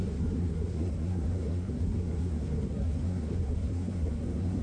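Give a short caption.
Passenger ferry's engines droning steadily in a deep, even rumble, heard from the open deck.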